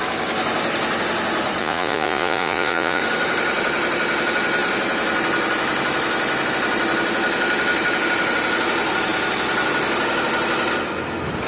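Excavator-mounted hydraulic breaker hammering its chisel into a concrete block: a rapid, steady stream of blows that stops near the end.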